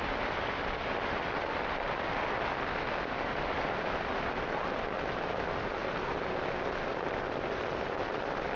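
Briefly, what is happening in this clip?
Heavy rain pouring down on a city street and wet pavement, a loud steady hiss.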